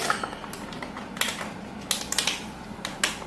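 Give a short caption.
St Bernard puppies moving about in their pen: irregular clicking and rustling of claws and paws on a laminate floor and puppy pads.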